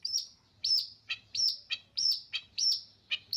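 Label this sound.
shrike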